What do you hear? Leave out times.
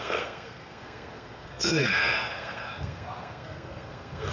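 A man breathing hard through a set of cable tricep extensions.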